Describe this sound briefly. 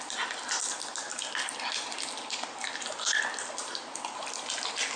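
A small Shiba Inu eating dried sweet potato from a hand.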